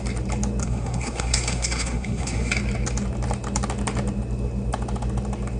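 Stack of Upper Deck Moon Knight trading cards being flicked and slid through the fingers: a run of small, quick clicks and ticks over a steady low hum.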